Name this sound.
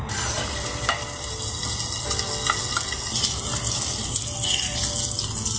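frying food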